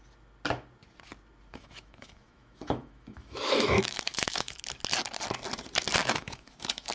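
A few soft clicks of cards being handled, then, about three and a half seconds in, a hockey card pack wrapper being torn open, with dense crinkling and tearing of the foil.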